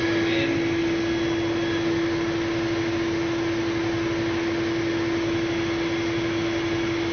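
Hoover Supremacy canister vacuum cleaner running steadily, a constant motor hum with a single held tone over an even rush of air.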